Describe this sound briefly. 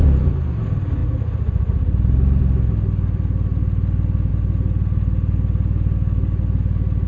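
Acura/Honda NSX 3.2-litre DOHC VTEC V6, heard from inside the engine bay under the rear glass.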